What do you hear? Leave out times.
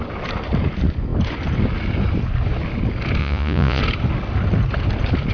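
Wind buffeting the microphone as a mountain bike rides fast down a rough dirt trail, the tyres and bike rattling and knocking over bumps.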